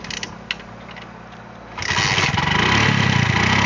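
A few light mechanical clicks, then about halfway through a Hero Honda motorcycle's single-cylinder four-stroke engine starts and keeps running loudly.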